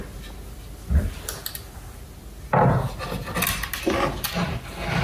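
Hands handling a round wooden board and taking hold of a soft brioche bun on a wooden serving board: scattered light rubs, small clicks and soft wooden knocks, the loudest just before the end.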